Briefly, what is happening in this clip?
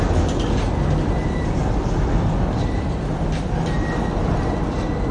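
Freight cars of a passing train, boxcars and gondolas, rolling by close at hand: a steady rumble of steel wheels on the rails. A faint high-pitched tone comes and goes, and there are a few sharp clicks.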